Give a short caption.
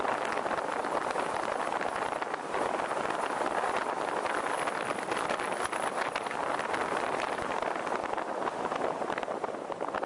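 Road traffic noise.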